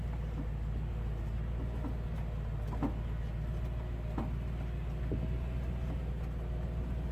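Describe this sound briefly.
Flatbed truck driving slowly on a rough dirt road, towing a road drag: a steady low engine drone with the bed, chain and drag rattling and knocking.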